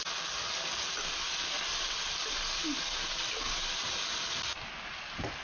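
Meat sizzling in a tabletop electric grill pot, a steady frying hiss that drops in level about four and a half seconds in. A few short clicks follow near the end.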